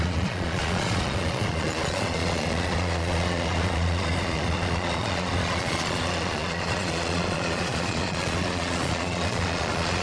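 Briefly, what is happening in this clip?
Double-stack intermodal container train rolling steadily past, its steel wheels clattering over the rails.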